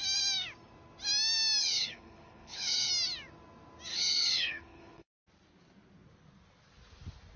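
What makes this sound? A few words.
cat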